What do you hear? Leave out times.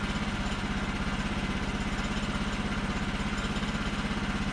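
Portable bandsaw sawmill's gas engine running steadily as the sawhead is pushed along a fir log.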